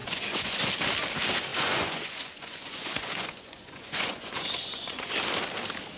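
Rustling and scuffling of people scrambling down and pressing against a large sack of charcoal, in several irregular noisy bursts, the loudest in the first two seconds.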